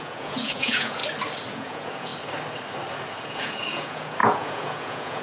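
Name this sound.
sink water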